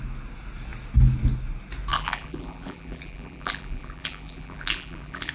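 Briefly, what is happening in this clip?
A person chewing a mouthful of sausage with a crunchy filling: faint, irregular crunchy clicks of the bite being chewed.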